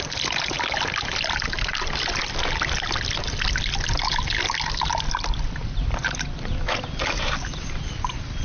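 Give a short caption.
A thin stream of water trickling and splashing into a gutted stingray's opened belly as it is rinsed out by hand.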